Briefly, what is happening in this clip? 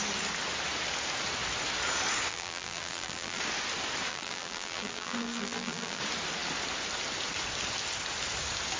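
Steady downpour of rain falling and splashing.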